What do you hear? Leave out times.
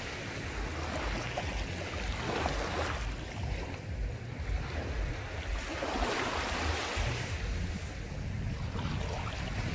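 Sea surf.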